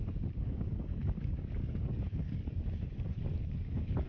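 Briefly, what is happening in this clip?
Wind buffeting the bike-mounted camera's microphone as a mountain bike rides fast down a dirt trail, with the steady rumble of the tyres on dirt and frequent clicks and rattles from the bike over bumps.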